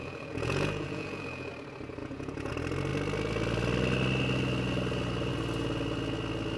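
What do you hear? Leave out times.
Tractor-like engine running with a steady low drone and a high whine that rises and falls.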